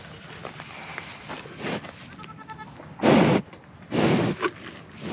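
A cow with its nose right at the microphone, breathing and snuffling: three loud breathy huffs about a second apart, the first about three seconds in.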